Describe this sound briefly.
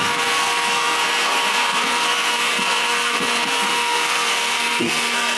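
Steady mechanical drone of machinery running inside a sailing yacht's cabin, with several fixed tones and a few sharp knocks.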